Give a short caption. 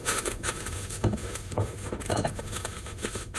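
Plastic cling film crinkling and crackling with scattered sharp crackles as hands press and smooth it around a whole fish.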